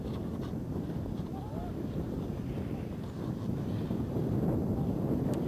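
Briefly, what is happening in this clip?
Wind blowing across the camera microphone.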